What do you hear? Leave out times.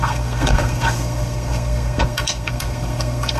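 Small plastic clicks and taps as CPU fan wire connectors are pushed onto motherboard headers and the wires are handled. There are a few sharp clicks.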